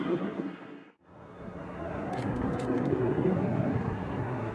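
Twin turboprop engines of a Piaggio P.180 Avanti running at run-up power, cut off sharply about a second in. Then the single turboprop engine of a Pilatus PC-12/47 fades up and runs steadily.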